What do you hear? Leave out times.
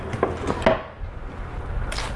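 Stiff plastic cutting boards being handled: a few sharp knocks and clacks as the boards bump against each other.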